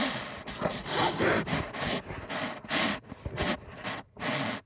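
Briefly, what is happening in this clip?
Handling noise on a phone's microphone.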